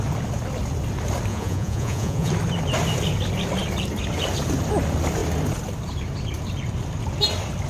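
Pool water splashing and lapping as a swimmer moves through it close to the microphone, with steady wind rumble on the microphone. A short sharp splash comes near the end.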